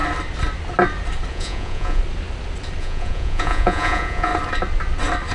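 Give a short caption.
Metal clinking and jingling from a bullock team's yoke tackle as the plough is unhitched and rigged on the yoke for transport. Short, lightly ringing clinks come irregularly.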